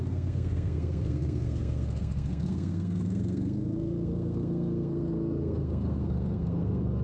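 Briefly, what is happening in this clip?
Quad bike (ATV) engines running and revving as they ride past, the engine note rising and falling.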